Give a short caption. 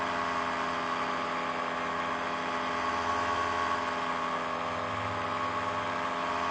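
Paramotor (powered paraglider) engine and propeller running steadily in flight, a constant drone whose pitch wavers only slightly.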